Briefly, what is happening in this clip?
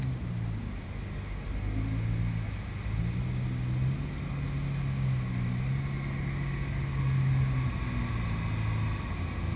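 Car engines idling at low revs, a steady hum whose pitch dips and wanders a little.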